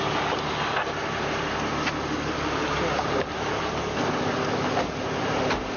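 Steady street and car-engine noise, with rustling and a few sharp clicks close by. A low steady hum comes in about four seconds in.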